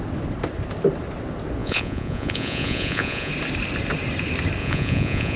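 Fishing reel on a light jigging rod: one sharp click about one and a half seconds in, then a thin steady whine as the spool pays out line and the metal jig sinks. Wind and water lapping at a small fibreglass boat's hull sit underneath.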